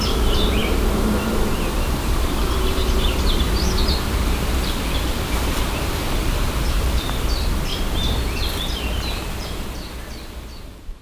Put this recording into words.
The mellow spring wind playing with the leafes. Recorded in the early afternoon while walking at the Hoscheid Klangwanderweg - sentier sonore. Hoscheid, Wind in den Bäumen, Der sanfte Frühlingswind spielt mit den Blättern. Aufgenommen am frühen Nachmittag bei einem Spaziergang auf dem Klangwanderweg von Hoscheid. Hoscheid, vent dans les arbres, Le doux vent du printemps jouant avec les feuilles. Enregistré en début d’après-midi en promenade sur le Sentier Sonore de Hoscheid. Projekt - Klangraum Our - topographic field recordings, sound art objects and social ambiences